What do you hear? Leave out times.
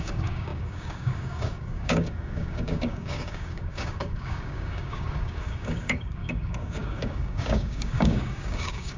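Scattered clicks and knocks of hands working on a furnace control board and its wiring, over a steady low hum.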